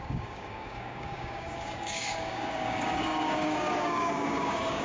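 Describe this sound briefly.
PESA Elf 2 (27WEb) electric multiple unit approaching and passing close by, its rumble building into a louder whine of several tones from the traction motors and drive.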